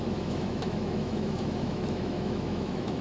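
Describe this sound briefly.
2021 New Flyer Xcelsior XDE40 diesel-electric hybrid transit bus driving, heard from on board as a steady engine and road rumble.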